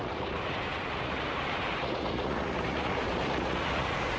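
Military tank running: a steady noise of engine and tracks, with no distinct shots or blasts.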